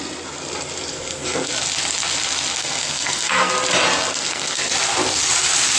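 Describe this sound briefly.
Raw banana slices sizzling as they shallow-fry in oil in a steel kadai.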